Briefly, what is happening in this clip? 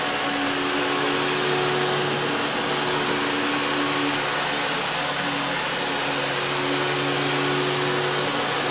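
Vintage Hoover Caddy upright vacuum cleaner running steadily while pushed over carpet: a constant motor hum over the rush of air.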